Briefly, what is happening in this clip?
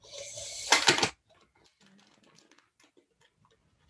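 Plastic packaging and tape being handled while a mould is assembled.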